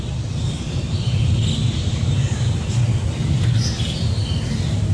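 Outdoor background ambience: a steady low rumble with faint, scattered high chirps.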